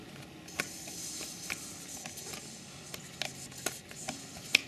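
Air hissing faintly out of a scooter tire's valve as the valve core is unscrewed with needle-nose pliers, the hiss starting suddenly about half a second in. Small clicks of the pliers against the metal valve and rim come through it.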